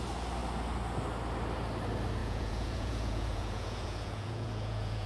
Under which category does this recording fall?
Sound effects > Vehicles